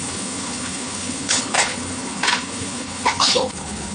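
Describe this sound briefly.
Onions and spices frying in a heavy kadhai on a gas burner, making a steady sizzle. A metal spatula stirs and scrapes the pan, knocking against it with sharp clicks now and then, in small clusters.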